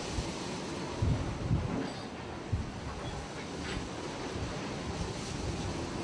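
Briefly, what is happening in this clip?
Steady rumbling, rushing noise of a moving vehicle, with irregular low thumps like wind buffeting the microphone.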